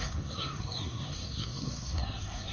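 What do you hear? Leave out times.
Outdoor ambience of birds chirping in short falling calls over a steady high hum and a low rumble.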